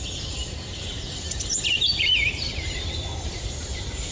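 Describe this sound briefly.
Tropical rainforest birds: a steady background of high chirping.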